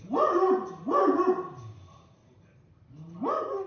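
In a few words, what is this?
airbrush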